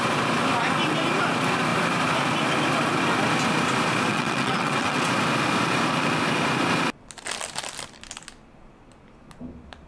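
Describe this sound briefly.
Busy street-food stall ambience: a loud, steady din with people's voices chattering in the background.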